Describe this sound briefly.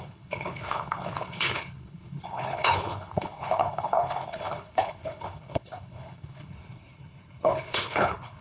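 Ceramic mortar and pestle (cobek) and an enamel plate knocking and clinking as chilies and shallots are tipped from the plate into the mortar. Scattered sharp knocks.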